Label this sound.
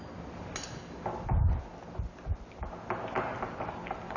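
spoon and bowl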